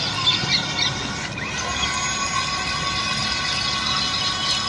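Small electric motors of a toy RC rock-crawler car giving a steady high whine, several tones at once, as it drives through water on PVC-pipe floats.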